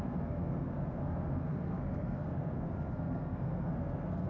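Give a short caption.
Steady cabin noise inside a Boeing 737-800: an even, low drone of the CFM56 engines and rushing air, with no change in pitch or level.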